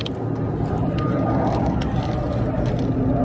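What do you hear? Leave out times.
Road traffic passing close by.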